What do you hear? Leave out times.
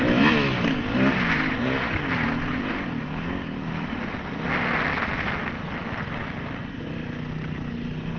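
Yamaha WR250 single-cylinder four-stroke dirt bike engine, heard from the rider's helmet, its revs rising and falling as it is ridden over sand.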